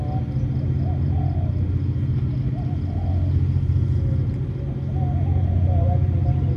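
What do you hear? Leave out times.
An engine running steadily, a low droning hum that holds through the whole stretch without changing pitch.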